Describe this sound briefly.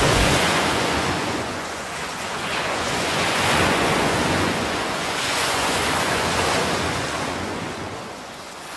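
Waves washing with some wind, a steady rush that rises and falls in slow swells.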